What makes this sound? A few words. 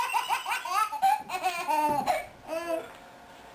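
child laughter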